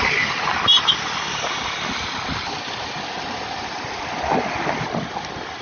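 Wind rushing over the microphone and road noise from a motor scooter moving at speed, with its engine running low underneath.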